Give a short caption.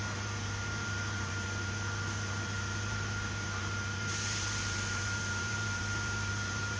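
Big-bag filling machine running while it fills a bulk bag.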